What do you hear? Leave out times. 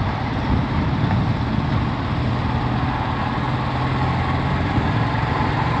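Heavy diesel machinery running steadily as a Doosan 300 excavator loads a Scania truck.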